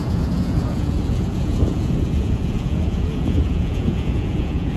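Steady low rumble of ship engines with a constant hum, over a haze of wind and water noise, with a large cargo ship passing close alongside.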